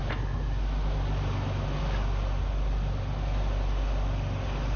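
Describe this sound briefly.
Sportfishing boat's engines running steadily under way, a deep drone under the rushing hiss of the churning wake.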